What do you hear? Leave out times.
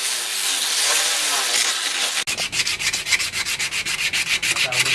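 Hand-held angle grinder with a sanding disc whining as it shapes a cleaver's wooden handle.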